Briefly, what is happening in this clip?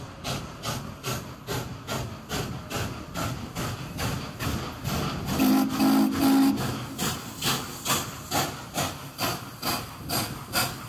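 Norfolk & Western J-class 4-8-4 steam locomotive 611 working in reverse to push its passenger train.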